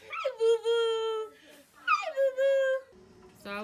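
A baby vocalizing: two long, high-pitched squeals, each starting with a quick rise and then held steady. A woman's voice comes in briefly near the end.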